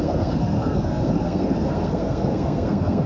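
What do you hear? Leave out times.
Steady airplane cabin noise: a constant low rumble of engines and rushing air heard from inside the cabin.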